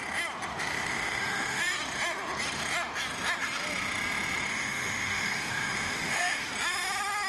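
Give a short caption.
A radio-controlled model monster truck's small nitro engine runs with a high-pitched whine, revving up and down as it is driven.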